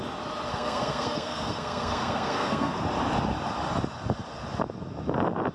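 Steady distant engine rumble, building slowly and dying away about four and a half seconds in.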